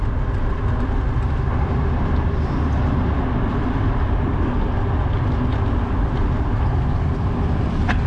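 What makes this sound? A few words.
wind noise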